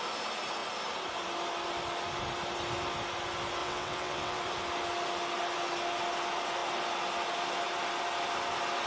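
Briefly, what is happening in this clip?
Benchtop table saw running.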